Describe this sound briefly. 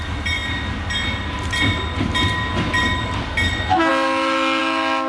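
Norfolk Southern diesel locomotive's multi-chime air horn sounding the grade-crossing pattern: long, long, short, long. Two more long blasts follow.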